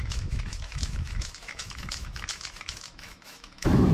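Aerosol spray-paint can hissing in quick short bursts, about five a second, as paint is sprayed on poster board. The bursts fade, and just before the end a sudden loud whoosh of flame from the ignited paint spray.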